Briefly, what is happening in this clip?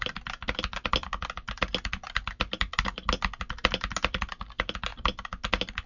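Continuous fast typing on a Redragon K530 Pro mechanical keyboard fitted with lubed Redragon Brown tactile switches, switch pads and the Tempest mod, under OEM-profile doubleshot shine-through ABS keycaps: a dense, even stream of muted key clacks.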